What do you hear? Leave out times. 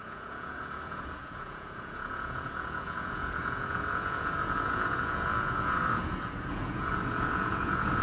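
Motorcycle riding at speed, engine running with wind rushing over the microphone.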